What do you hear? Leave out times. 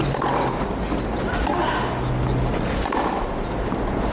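Tennis rally on a grass court.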